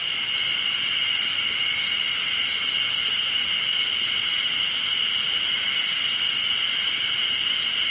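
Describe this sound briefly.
Steady insect chorus: a continuous high-pitched buzz that holds level without breaks.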